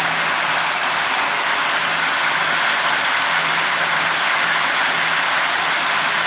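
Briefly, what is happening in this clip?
A fan running: a steady rushing noise with a low hum underneath that keeps dropping out for moments.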